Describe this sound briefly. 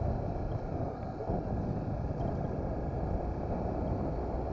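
Small motorcycle being ridden, its engine running steadily under a dense rush of wind noise.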